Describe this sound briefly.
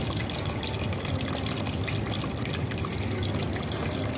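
Small homemade clay-pot fountain running: water pouring from a tilted clay pot onto pebbles in a clay bowl, trickling steadily.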